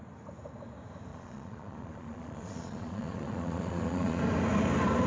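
BNSF diesel freight locomotive approaching at the head of a hopper train, its engine drone growing steadily louder as it nears.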